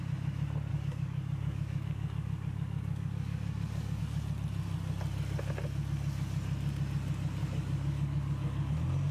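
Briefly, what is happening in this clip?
Engine of a tube-frame off-road buggy running steadily at low revs while it crawls over rough ground.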